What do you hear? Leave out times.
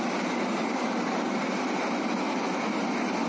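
A passing train.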